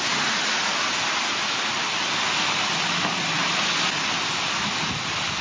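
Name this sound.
water splashing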